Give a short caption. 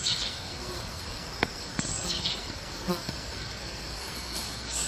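Insects droning steadily at a high pitch, with a few short high chirps over them and a couple of sharp clicks.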